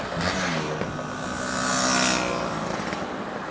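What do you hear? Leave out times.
A steady stream of motor scooters riding past one after another, their small engines swelling and fading as each goes by, with the odd van or car among them. A short high-pitched beep sounds late on.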